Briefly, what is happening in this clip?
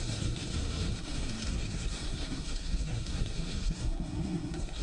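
IZh two-stroke motorcycle engine running under way on a dirt trail, its note rising and falling with the throttle.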